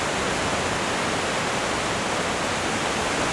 Gesäuse Str., Admont, Österreich - Tor zum Gesäuse
At the entrance to the valley called "Gesäuse" (which denotes a constant, roaring noise) the water of the of the river Enns falls down a steep slope emmitting a roaring noise which ist the origin of the place's name
Steiermark, Österreich